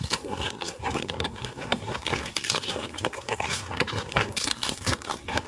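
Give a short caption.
Close-miked chewing of firm grilled mullet gizzard: dense, irregular crunching bites that go on without a break.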